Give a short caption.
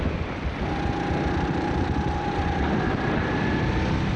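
Go-kart engine running at racing speed, its pitched note coming and going as the kart brakes and accelerates through the corners, under a steady rush of wind and track noise on the onboard microphone.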